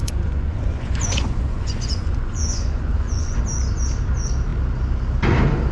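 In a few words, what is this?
birds and traffic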